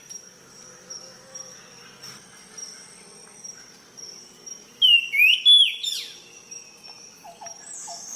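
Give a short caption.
A small songbird.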